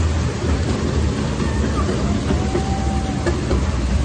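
Steady low mechanical rumble with a few sharp clicks and a brief faint squeal midway.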